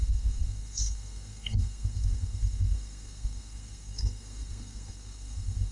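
Computer keyboard being typed on: irregular, quiet key taps, with a few sharper clicks about a half and one and a half seconds in and near the end.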